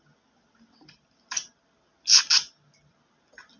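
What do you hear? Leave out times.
Wet slurping and lip-smacking of someone eating ripe mango, sucking the flesh off a slice, in about seven short bursts spread unevenly with quiet between them.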